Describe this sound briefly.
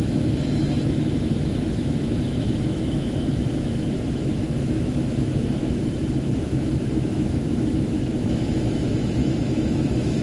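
Steady low rumble of a jet airliner's cabin in flight: engine and airflow noise heard inside the cabin at a window seat.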